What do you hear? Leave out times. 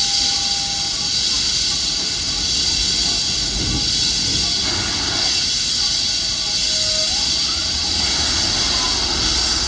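Chiba New Town Railway 9100-series electric train standing at the platform with a steady hiss.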